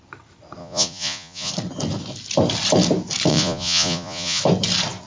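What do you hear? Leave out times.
Shallots and green chillies being crushed on a flat stone grinding slab with a hand-held stone.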